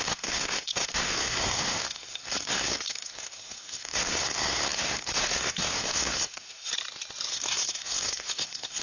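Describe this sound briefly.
Sandpaper rubbed by hand over a fibreglass duct: long stretches of scraping.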